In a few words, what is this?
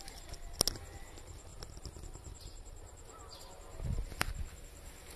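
handling noise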